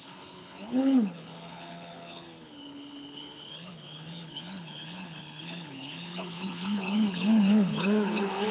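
Motor and propeller of a Skywing 55-inch Edge 540T radio-controlled 3D aerobatic plane: a buzzing tone that swoops up briefly about half a second in, then wavers up and down with the throttle. It grows louder over the last few seconds as the plane comes in low and hangs nose-up in a hover.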